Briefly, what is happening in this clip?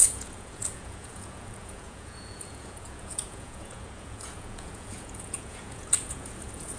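Close-up mouth sounds of eating chicken leg curry and rice by hand: chewing with scattered sharp wet clicks and lip smacks.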